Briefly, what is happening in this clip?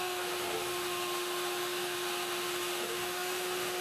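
Shop vac switched on with a click.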